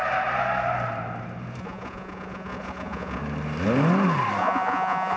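Toyota MR2 Spyder's 2ZZ four-cylinder engine running under load as the car slides, its tyres squealing in a steady tone that fades away. About four seconds in, the engine revs up and back down and the tyres squeal again.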